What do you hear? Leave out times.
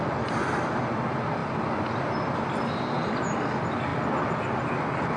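Steady background noise of a large indoor riding arena.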